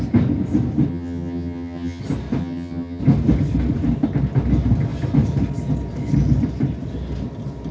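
A passenger train in motion, heard from inside the carriage: wheels rumbling on the rails with irregular clattering knocks from the track.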